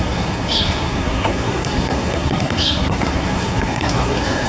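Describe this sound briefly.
A cat eating from a plastic food tub.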